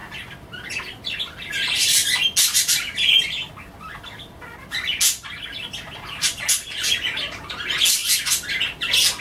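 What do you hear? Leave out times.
Pet budgerigars chattering: many short, sharp chirps and squawks following one another irregularly, with brief pauses between runs.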